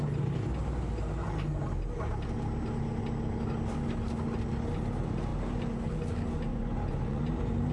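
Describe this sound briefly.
Semi truck's diesel engine running steadily under road noise, heard from inside the cab.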